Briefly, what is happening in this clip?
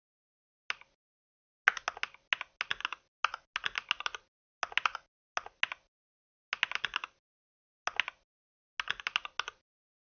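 Typing on a mechanical computer keyboard.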